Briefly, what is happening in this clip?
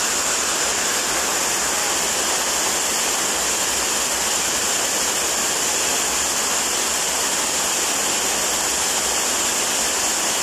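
Steady rush of running water.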